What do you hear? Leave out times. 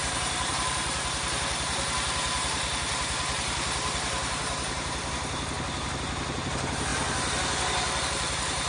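Vertical band sawmill running steadily with a low machine hum.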